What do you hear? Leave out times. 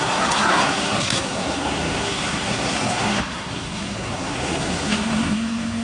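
John Deere 7930 tractor's six-cylinder diesel engine pulling hard as it drags a subsoiler through dry ground, with a steady engine note.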